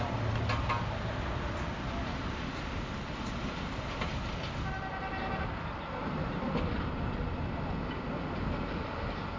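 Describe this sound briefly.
Engine of a truck-mounted drilling rig running steadily, a continuous low mechanical rumble as it bores for a bridge pile.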